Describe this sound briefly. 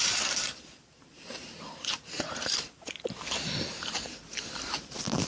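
Biting and crunchy chewing of a raw onion, in several bursts.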